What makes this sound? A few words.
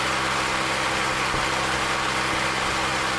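radiator fan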